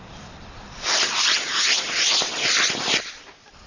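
C6-5 model rocket motor burning for about two seconds with a loud rushing hiss, too weak to lift the big cardboard helicopter-style firework it is mounted on. A single sharp pop near the end.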